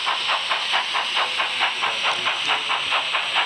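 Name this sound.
model train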